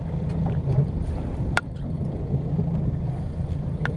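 Fishing boat's engine running with a steady low rumble, with wind and sea noise; two sharp clicks, about two seconds in and near the end.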